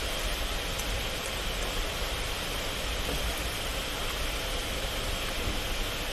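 Steady background hiss with a low rumble underneath, unchanging throughout, with no speech.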